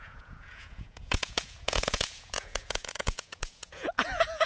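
Crackling ball firework going off. A faint fuse hiss gives way, about a second in, to a rapid, irregular string of sharp cracks and pops, densest in the middle.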